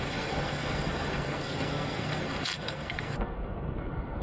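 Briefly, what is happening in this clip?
Steady sloshing of shallow seawater with wind on the microphone.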